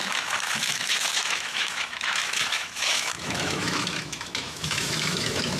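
Newspaper pages rustling and crumpling, a dense crackle of paper handled roughly.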